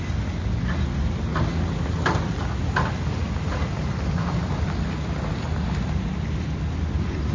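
A van driving past close by on a gravel road: a steady low engine rumble with tyres crackling over the gravel, and a few sharper clicks near the middle.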